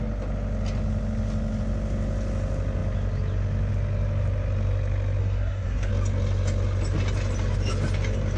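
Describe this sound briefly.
Caterpillar tracked hydraulic excavator's diesel engine running steadily as the machine works in the brush and tracks along.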